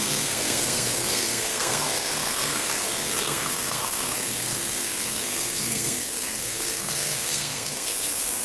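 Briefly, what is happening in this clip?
Shower spray running steadily, a constant hiss of water falling in a glass shower stall.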